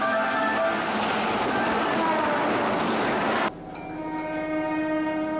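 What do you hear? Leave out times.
Keihan electric train horns sounding over the noise of trains running, in three clips cut together.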